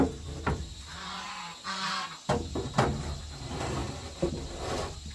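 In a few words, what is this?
animal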